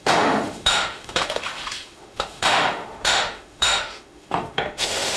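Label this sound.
hammer on anvil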